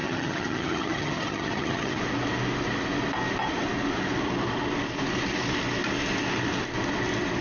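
Greens and oyster mushrooms cooking in a wok with a little water, a steady sizzle and simmer. About three seconds in come two short ringing metal clinks, and a few light spatula clicks follow near the end.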